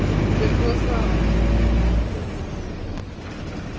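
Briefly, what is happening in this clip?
Optare Versa single-deck bus engine and running noise heard from inside the passenger saloon while the bus is moving.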